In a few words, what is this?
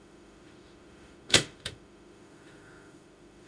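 rotary switch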